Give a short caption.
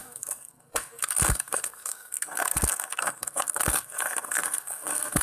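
Bolo knife chopping into a rotten coconut palm trunk: several sharp blows at uneven intervals, with crunching and crackling of the soft, crumbling wood as the trunk is broken open.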